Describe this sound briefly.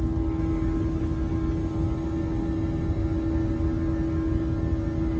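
Airliner cabin noise during the climb after takeoff: jet engines and airflow making a steady low rumble with a constant droning hum over it.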